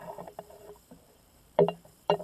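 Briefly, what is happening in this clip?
Irregular sharp clicks and knocks on an underwater camera rig hanging on a tape measure, heard from inside the housing. Each knock rings briefly.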